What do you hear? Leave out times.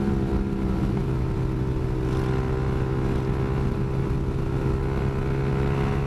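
Yamaha R15 sport bike's single-cylinder engine accelerating through the gears.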